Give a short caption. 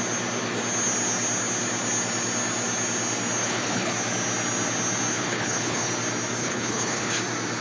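Steady hum and hiss of running aquarium equipment.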